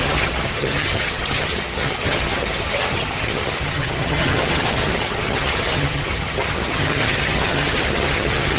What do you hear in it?
Marseille - NagraVI + QTC50
Sea, Waves, Field-recording